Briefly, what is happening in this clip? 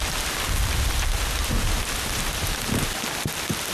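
Hands setting stones into wet clay on a clay-and-stone stove.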